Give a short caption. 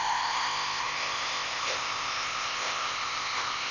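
Metal lathe running while it turns a nozzle head.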